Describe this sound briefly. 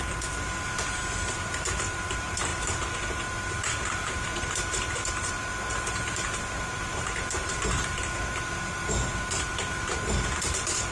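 Typing on a computer keyboard: irregular runs of keystrokes with occasional harder key hits, over a steady faint high whine.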